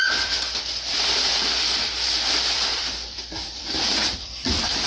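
Rustling and crinkling of a puffer jacket being handled, with a low thump near the end.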